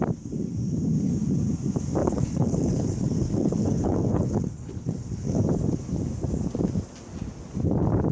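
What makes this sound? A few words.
wind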